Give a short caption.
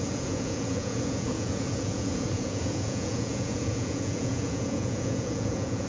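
Steady hum and hiss inside the cab of a suspended monorail car standing at the station, its onboard equipment such as air conditioning running while it waits to depart.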